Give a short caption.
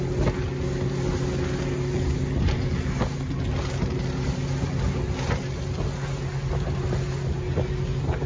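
Motorboat engine running at a steady cruising speed, a constant hum, under a loud rush of water and spray off the hull as the boat runs through choppy sea, with some wind on the microphone.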